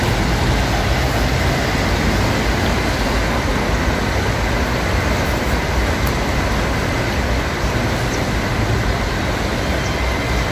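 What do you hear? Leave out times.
Steady outdoor background noise: an even low rumble with hiss and a faint steady high tone, with no distinct events.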